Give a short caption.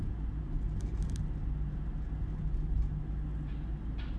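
Low engine and road rumble heard inside a car's cabin while driving in city traffic. The rumble eases late on as the car slows, and the engine settles to idle at a red light.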